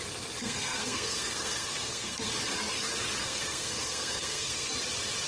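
Potatoes and beef masala sizzling as they fry in a pressure cooker pot, stirred with a steel ladle that scrapes and clicks against the pot a few times. This is the bhuna stage, the potatoes being fried in the oil and spice paste.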